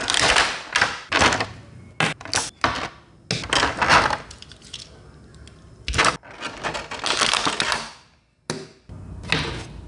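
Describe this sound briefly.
Cardboard box and plastic packaging tray being handled: rustling, scraping bursts broken by sharp clicks and knocks.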